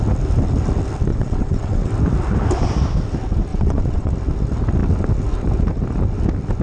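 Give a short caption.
Wind noise buffeting an action camera's microphone as a road bike rolls along at speed, with a steady low rumble.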